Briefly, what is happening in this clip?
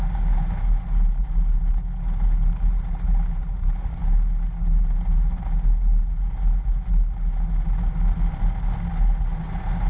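Toyota FJ Cruiser driving steadily along a snow-covered road, heard from a camera mounted outside on its body. A loud, steady low rumble of the drive and wind on the microphone, with a steady mid-pitched hum above it.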